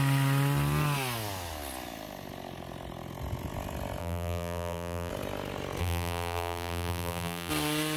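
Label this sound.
chainsaw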